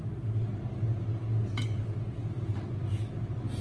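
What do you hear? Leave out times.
A steady low rumbling hum.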